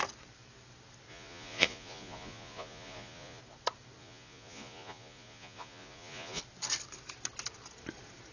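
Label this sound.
handling noise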